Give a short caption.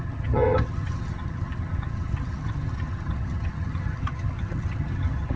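Steady low road and engine rumble from a car on the move.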